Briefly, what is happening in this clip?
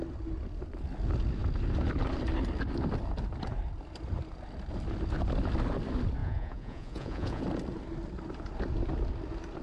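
Mountain bike riding down a dry dirt forest trail: knobby tyres rolling and the bike rattling and knocking over bumps and roots, with wind rushing over the microphone.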